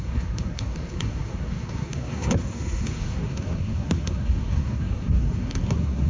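Wood fire burning in a stove built from stacked steel wheel rims, with scattered crackles and pops over a low steady rumble. A sharper knock comes about a third of the way in and a louder low thump just before the end.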